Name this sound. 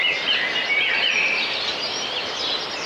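birds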